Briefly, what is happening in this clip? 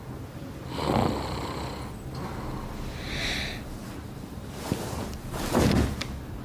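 A man snoring in his sleep.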